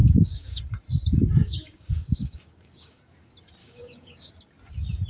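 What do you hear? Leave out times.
Small birds chirping over and over in short, high, hooked chirps. Low thuds and rustles.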